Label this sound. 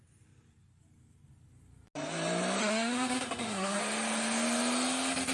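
car engine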